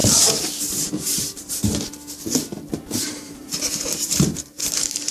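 Cardboard box flaps and plastic-wrapped packaging rustling and scraping as they are handled, with irregular soft knocks while the box is unpacked by hand.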